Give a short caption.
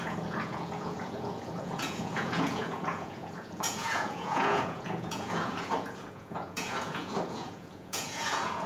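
A metal ladle scraping and clinking against an aluminium kadai as thick chicken and potato curry is stirred.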